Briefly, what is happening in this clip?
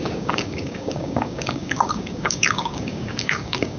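Close-miked chewing of soft chocolate cake with dense cream-cheese frosting.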